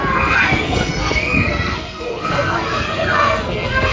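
A group of young children playing, several high voices talking and calling out over one another.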